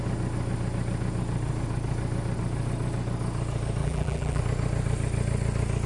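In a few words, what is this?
tractor engine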